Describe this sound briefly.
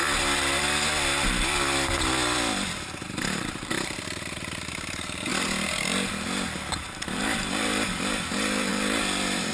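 Honda CRF150R dirt bike's single-cylinder four-stroke engine revving up and down over and over as it is ridden.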